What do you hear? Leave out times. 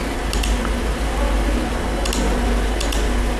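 Computer mouse button clicks.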